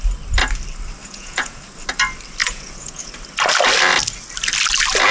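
Hooked bream splashing at the water surface beside the boat as it is reeled in, in two loud bursts about three and a half and four and a half seconds in. A few light clicks come before the splashing.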